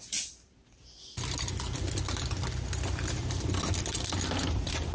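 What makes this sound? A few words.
keys and doorknob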